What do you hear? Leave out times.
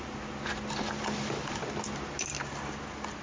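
Light clicks, taps and rattles of hands handling a cartridge oil filter and its plastic housing cap.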